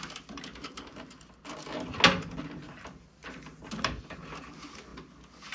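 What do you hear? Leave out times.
Clicks, snips and rustling of hand work on electrical cable being cut to length. The sounds are irregular and come in busier spells.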